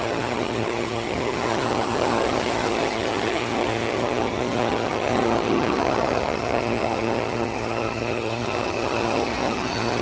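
Electric suburban multiple-unit train moving along the station platform: a steady rolling rumble of wheels on rail with a faint hum from the traction equipment.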